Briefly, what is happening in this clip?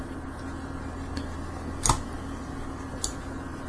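A few faint computer mouse clicks, about seven spread unevenly.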